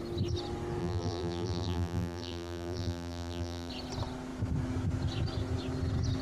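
Small birds chirping in short repeated high calls, over a faint steady hum and a few soft low thumps.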